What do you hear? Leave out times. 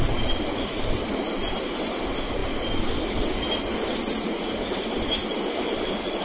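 A chorus of crickets chirping steadily, high-pitched and pulsing, over a soft rustling noise that swells and fades.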